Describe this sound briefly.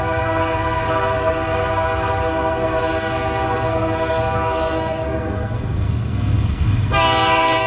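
Canadian Pacific GE AC4400CW diesel locomotive sounding its multi-chime air horn in long blasts as it approaches and passes.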